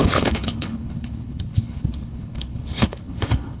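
Trading cards being handled as they come out of an opened foil booster pack: a brief rustle of card stock and foil wrapper, then mostly quiet with a few faint clicks and slides of cards near the end.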